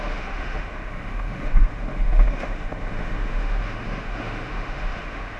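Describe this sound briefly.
Honda Africa Twin's parallel-twin engine running under way on a dirt trail, pitch rising and falling with the throttle, over a heavy low rumble. A few sharp knocks come through at intervals.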